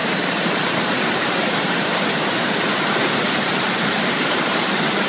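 Whitewater rapids rushing steadily, an even wash of water noise that cuts off suddenly near the end.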